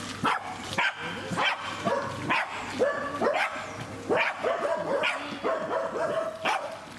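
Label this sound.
dog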